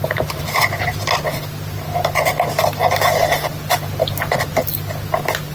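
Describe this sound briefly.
Cardstock being folded, pressed and handled.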